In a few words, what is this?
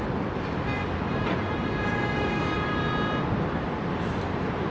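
horn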